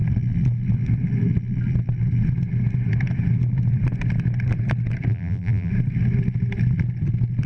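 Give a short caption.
Mountain bike rolling over a dirt woodland trail: a steady low rumble of tyres and wind buffeting the microphone.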